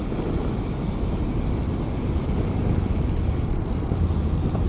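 Steady wind rush on the microphone of a road bike rolling slowly over sand.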